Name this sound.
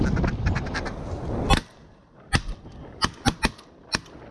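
duck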